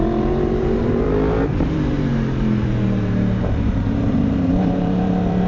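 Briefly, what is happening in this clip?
Yamaha R1 crossplane inline-four sportbike engine under way, its note climbing and falling with the throttle and gear changes.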